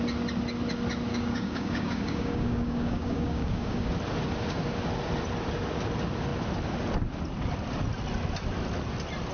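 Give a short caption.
Potato scooper and conveyor machinery running: a steady motor hum under a dense clatter of potatoes tumbling along the belts.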